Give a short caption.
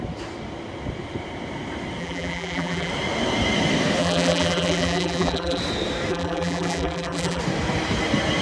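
Two coupled London Northwestern Railway Class 350 Desiro electric multiple units (350111 and 350241) pulling into the platform to stop.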